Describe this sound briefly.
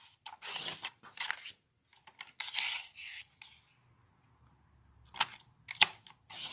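Sliding paper trimmer cutting through paint-covered paper: the blade carriage is drawn along its rail in a couple of rasping strokes.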